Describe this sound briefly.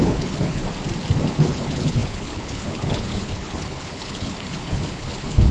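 Heavy rain falling steadily on corrugated metal sheeting and leaves, with runoff pouring from a roof edge.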